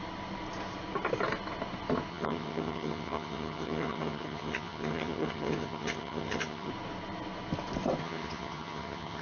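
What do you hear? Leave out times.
Model-kit parts being handled and fitted onto the kit's base: scattered light clicks, taps and short scrapes of the parts and a hobby knife, over a faint steady hum.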